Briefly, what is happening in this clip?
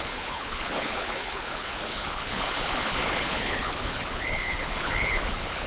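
Beach surf washing in steadily.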